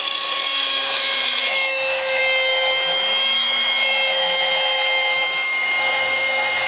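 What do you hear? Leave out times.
DeWalt compact router running at a steady high whine while routing the fin-box slot through a surfboard's fiberglass and foam, with several louder spells of cutting noise as the bit bites in.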